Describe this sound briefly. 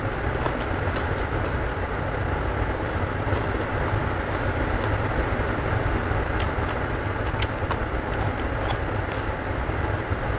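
Heavy rain pouring steadily, a dense rumbling hiss, with scattered small clicks and smacks of hand-eating and chewing on top.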